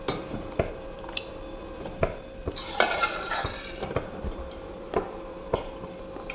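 Steel ladle and spoon clinking and scraping against each other and the rim of an enamel pot as syrup-soaked fried boondi are scooped out of the sugar syrup. Scattered sharp clinks, with a longer scraping stretch a little after two and a half seconds in.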